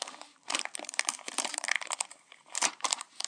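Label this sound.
plastic packaging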